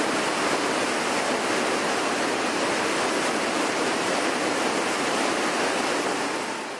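Whitewater rapids rushing in a loud, steady roar of churning water, fading out near the end.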